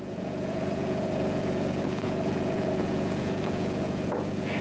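A steady machine-like hum made of several even tones, like a motor running, with a few faint clicks.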